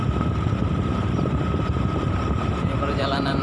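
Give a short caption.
Wind rushing over the microphone, with engine and tyre noise from a vehicle moving along a paved road.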